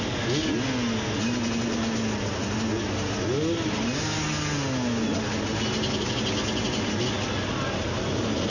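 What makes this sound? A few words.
motorcycle engine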